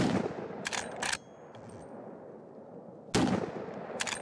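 Two shots from a Henry lever-action rifle in .45-70, about three seconds apart, each with a long rolling echo and each followed by two sharp clacks. The sound cuts off suddenly near the end.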